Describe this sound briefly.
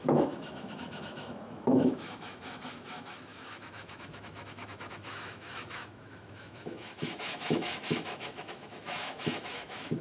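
A pad of 0000 steel wool rubbing back and forth over the oak frame of a chair, working in a beeswax and orange oil polish, in runs of quick scratchy strokes.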